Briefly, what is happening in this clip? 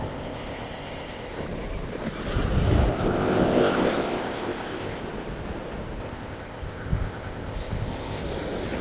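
Sea waves breaking on a beach.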